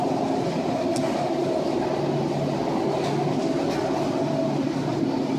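Steady rumbling din aboard a small tanker ploughing through a storm: the ship's engine hum mixed with wind and the sea breaking over the bow, with no single loud crash standing out.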